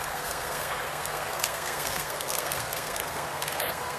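ČSD T 435 'Hektor' diesel locomotive running at low speed as it hauls a short train toward the listener, a steady low engine hum under a wash of noise, with scattered light clicks from the wheels on the track.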